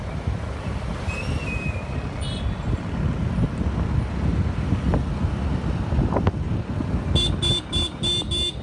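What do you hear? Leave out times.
Steady low rumble of riding on a motorbike or scooter through town traffic.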